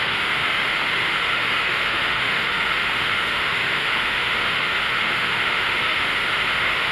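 Tecumseh 12 hp riding-mower engine running steadily on its newly fitted replacement carburetor, at a constant speed with no surging or stalling.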